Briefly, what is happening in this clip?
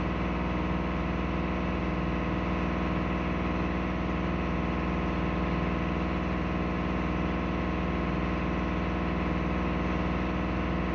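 Motorboat engine running steadily, heard from inside the boat's cabin.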